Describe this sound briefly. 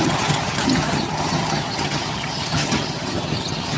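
A horse cantering on the dirt footing of an arena: faint, irregular hoofbeat thuds over a low steady hum.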